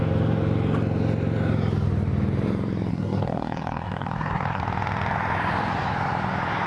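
A motor vehicle's engine running close by, steady at first, then climbing in pitch over the next few seconds and easing off near the end.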